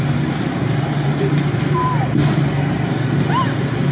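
Steady low background hum with a faint high steady tone above it. Two short squeaky chirps come about two and three and a half seconds in, with a brief soft thump just after the first.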